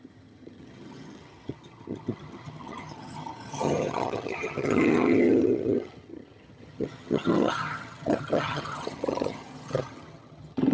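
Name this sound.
motorcycle engine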